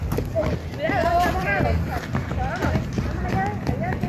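Children's voices calling and chattering, loudest about a second in, with scattered light taps.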